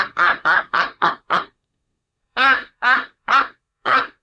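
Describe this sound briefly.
A duck quacking in three runs of loud, evenly spaced quacks.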